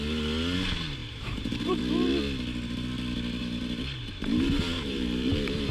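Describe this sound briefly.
KTM 300 two-stroke dirt bike engine revving up and falling back again and again as the throttle is worked, with occasional sharp knocks.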